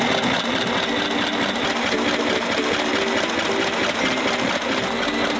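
Small Singer children's sewing machine running steadily while stitching fabric.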